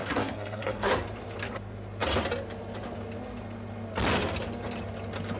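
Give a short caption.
Bobcat mini excavator's diesel engine running steadily under digging load while trenching. Several sharp knocks and scrapes come through as the bucket bites into rocky soil.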